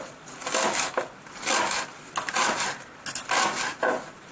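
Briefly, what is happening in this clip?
Kitchen knife slicing through a bunch of mallow (khobiza) leaves onto a plastic cutting board.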